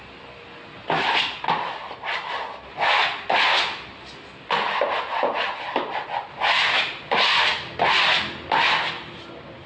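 Repeated short rubbing and scraping strokes against a papered wall during wallpaper repair, about fifteen quick strokes in two runs with a brief pause between them.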